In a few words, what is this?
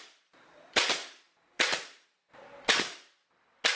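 nail gun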